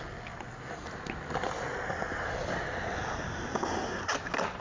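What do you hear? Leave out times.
Skateboard wheels rolling on concrete.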